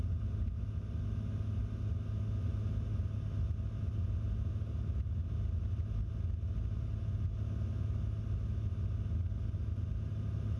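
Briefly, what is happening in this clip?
Cessna 172's single piston engine and propeller running steadily in flight, heard from inside the cockpit as a loud, even low drone that does not change.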